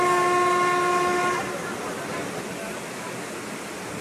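Train horn sounding one steady note, heard from inside a moving passenger coach over the train's running rumble. The horn cuts off about one and a half seconds in, leaving the steady noise of the coach on the rails.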